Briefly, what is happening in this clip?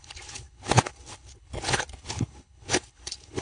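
Black slime being pressed, stretched and poked by hands, giving sharp clicks and pops.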